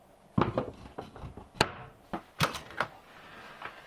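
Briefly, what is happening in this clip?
Water splashing and trickling, with many irregular clicks and knocks.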